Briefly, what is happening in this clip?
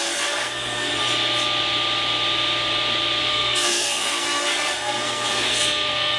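Table saw running and crosscutting a 1½-inch-thick pine glue-up on a crosscut sled.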